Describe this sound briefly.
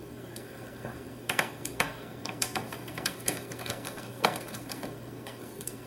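A quick, irregular run of light clicks and taps as a small screwdriver works a screw loose at the optical drive's retention bracket inside an open laptop chassis.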